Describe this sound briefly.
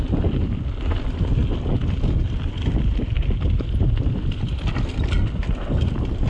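Btwin Rockrider ST 540S mountain bike riding fast down a dirt and stone forest trail. Wind buffets the helmet or bike-mounted action-camera microphone over the tyres on loose ground, with the bike rattling and knocking in a constant run of sharp clicks as it goes over rocks and roots.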